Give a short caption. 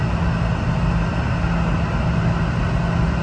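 Steady low drone inside the cabin of a Boeing 717-200 airliner before departure, the hum of the aircraft's air systems and engines, with a constant low tone under it.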